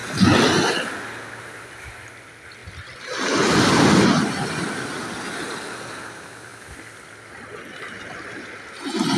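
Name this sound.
sea waves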